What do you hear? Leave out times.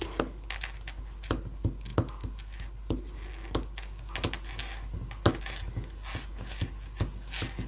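Bone folder rubbing and scraping over paper butterflies glued to a card, pressing them flat: a string of small irregular scratches with a few sharper taps.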